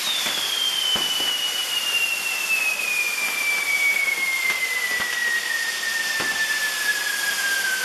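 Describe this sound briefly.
Maltese ground fireworks (nar tal-art) burning: a continuous hissing rush with scattered crackles.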